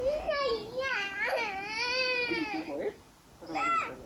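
A small child's voice, faint: one long wavering wail of about two and a half seconds, then a short cry near the end.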